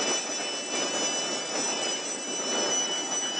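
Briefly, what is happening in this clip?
Food pad production line machinery running: a steady, dense mechanical noise with light clatter and a thin, steady high whine.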